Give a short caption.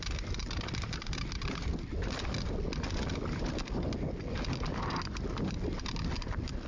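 Mountain bike riding fast down a dirt trail: tyres running over dirt and roots, with a continuous clatter of chain and frame and wind on the microphone.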